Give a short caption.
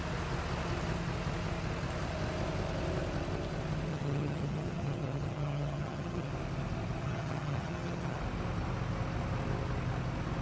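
Lifted diesel pickup truck's engine running steadily.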